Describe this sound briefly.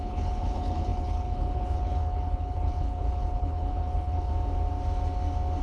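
Race car interior noise heard from inside the cabin: a loud, steady engine and road drone with a heavy low rumble, its pitch holding level rather than rising and falling.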